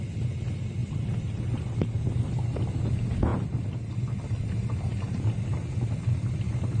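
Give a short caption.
Dishwasher running its fill cycle.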